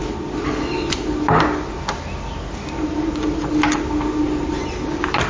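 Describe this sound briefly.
Metal clicks and knocks of an old Union cylinder rim nightlatch being worked loose with a screwdriver and lifted off its mounting plate. There are about half a dozen scattered sharp clicks.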